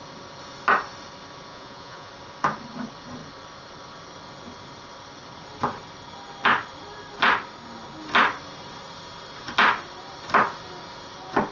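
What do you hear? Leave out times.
Chef's knife chopping garlic cloves on a wooden cutting board.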